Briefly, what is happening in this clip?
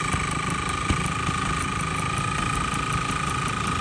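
Homemade LEGO two-stroke combustion engine running steadily, its firing heard as a rapid, even run of sharp ticks.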